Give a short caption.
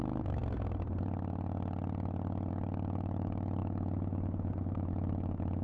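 Harley-Davidson Forty-Eight's air-cooled 1200 cc V-twin running through a Vance & Hines aftermarket exhaust under way.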